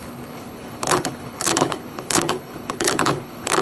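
A camshaft being handled on newspaper: five short scraping, rustling bursts about two-thirds of a second apart.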